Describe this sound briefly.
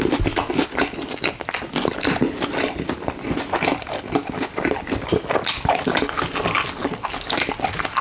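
Close-miked eating of a fried chicken sandwich.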